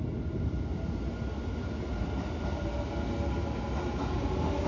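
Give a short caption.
Electric commuter train running along the platform as it accelerates: its motors whine in several tones that slide apart in pitch over a rumble of wheels on rail, growing louder.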